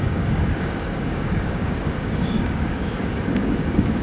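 Wind buffeting the microphone outdoors: a steady, gusty low rumble with no engine tone in it.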